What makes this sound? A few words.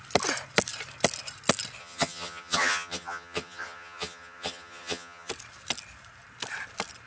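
shovel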